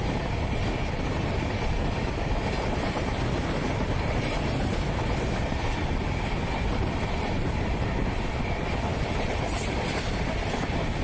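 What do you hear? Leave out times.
Steady rolling noise of a moving express passenger train's coach wheels on the rails, heard at speed from the coach doorway.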